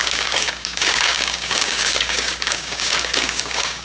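Newspaper crinkling and rustling in irregular crackles as it is unwrapped by hand from around a small item.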